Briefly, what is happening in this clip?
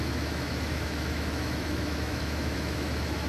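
Stopped diesel express train idling at the platform: a steady, unchanging low engine drone.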